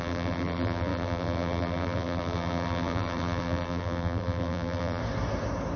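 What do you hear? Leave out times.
Rosenbauer Panther airport crash tender's diesel engine running as the truck drives off.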